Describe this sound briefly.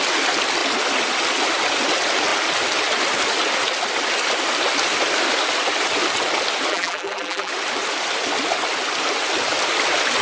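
Steady rushing of running water, an even hiss with no break and little low rumble.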